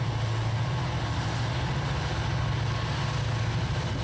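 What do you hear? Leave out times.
Loaded coal hopper train rolling past, its wheels on the rails over a steady low diesel drone from the Norfolk Southern helper locomotives pushing at the rear as they draw near.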